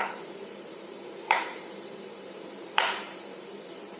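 Kitchen knife chopping down through a block of tempeh onto a cutting board: three sharp knocks about a second and a half apart.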